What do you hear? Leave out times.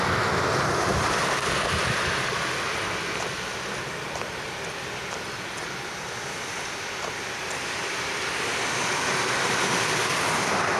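Road traffic: cars passing one after another.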